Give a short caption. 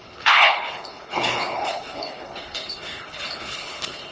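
A thin metal rod rattling and scraping inside an empty stainless steel beer keg.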